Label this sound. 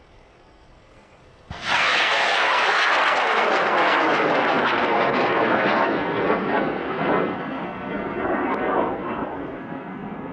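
rocket motor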